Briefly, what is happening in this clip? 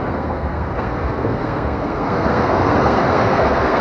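Baltic Sea surf.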